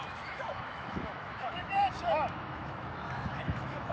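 Distant voices of players and onlookers calling out across an open sports field, a few short shouts standing out about two seconds in, over outdoor background noise.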